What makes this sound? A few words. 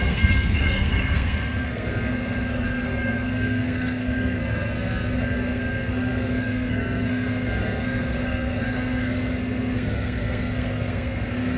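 train horn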